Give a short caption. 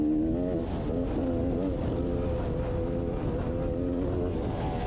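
Beta 300RR two-stroke dirt bike engine running under the rider.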